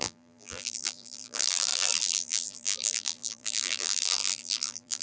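Plastic and foil card wrapping crinkling and rustling as trading cards are handled by hand. A few light ticks come first, then continuous crinkling from about one and a half seconds in.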